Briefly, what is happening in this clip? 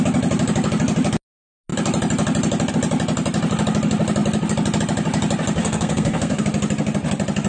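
Pro-Quip ZS Power 679cc stroke-up engine running at a steady speed, with rapid even firing pulses.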